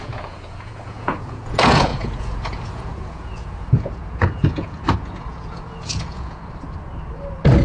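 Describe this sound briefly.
Car doors being opened and shut: short latch and handle clicks and knocks.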